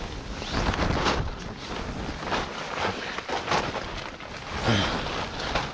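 Nylon sleeping-bag and bedding fabric rustling and crinkling as it is spread out and smoothed by hand, in irregular scrapes and crackles. A brief falling tone about four and a half seconds in.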